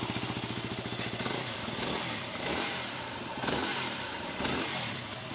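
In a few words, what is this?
motorcycle engine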